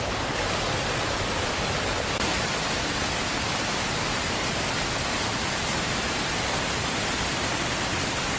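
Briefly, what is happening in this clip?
Steady, loud rush of a mountain stream tumbling over rocks.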